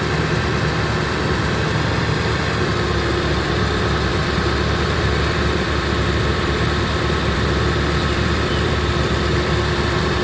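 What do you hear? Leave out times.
Bucket truck's engine running at a steady idle, without change.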